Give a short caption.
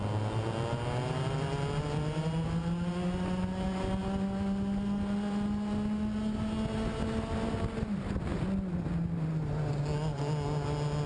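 Racing kart engine heard from on board at full race pace. Its note climbs steadily along the straights and drops sharply each time the driver lifts for a corner.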